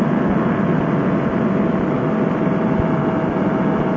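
Fresh Breeze Monster paramotor's two-stroke engine and propeller running steadily in cruise flight: a constant drone mixed with wind rush, with a faint steady tone over it.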